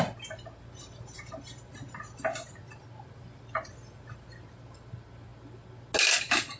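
Small clicks and taps of a screwdriver and screws being worked inside an open power amplifier's metal chassis, with a louder clatter of handled tools about six seconds in.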